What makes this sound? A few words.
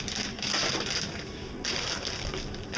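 plastic bag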